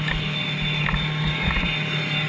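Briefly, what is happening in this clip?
Underwater ambience heard through a submerged camera's housing: a steady low hum and a thin high whine that grows stronger later on.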